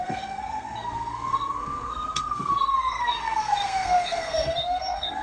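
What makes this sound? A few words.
siren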